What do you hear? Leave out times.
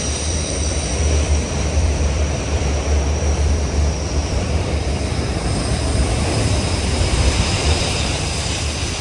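BNSF freight train of autorack cars rolling past below: a steady low rumble of wheels on rail, with thin high wheel squeals coming and going as the cars take the curve.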